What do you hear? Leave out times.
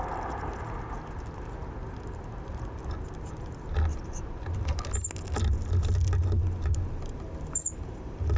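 Steady low outdoor rumble with repeated deep thumps. About six short, high-pitched bird call notes are spread through it, along with a few sharp clicks.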